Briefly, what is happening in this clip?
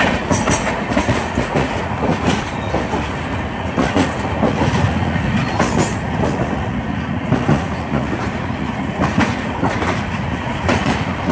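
Train running on the track.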